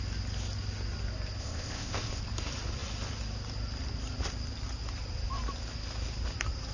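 Forest ambience: a steady high insect drone over a low rumble, with scattered light clicks and rustles in dry leaf litter. Two short high calls, one about five seconds in and a rising one near the end.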